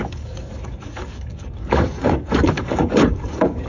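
Scattered knocks and clatter of the radiator being worked up and out of the car as it bumps against parts around it, with one sharp knock about three and a half seconds in.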